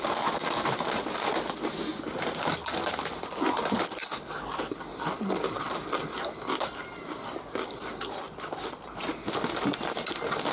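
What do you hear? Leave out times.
People eating nacho chips and taco gratin.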